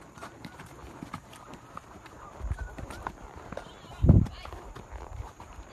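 Horses walking on a dirt track, their hooves clopping in a faint irregular patter, with a brief louder low sound about four seconds in.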